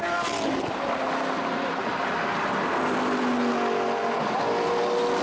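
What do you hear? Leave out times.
Lamborghini supercar engines revving, the pitch rising and falling.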